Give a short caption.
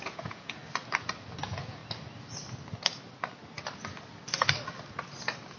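Many irregular sharp clacks of field hockey sticks striking balls on an artificial turf pitch, over a low, uneven rumble.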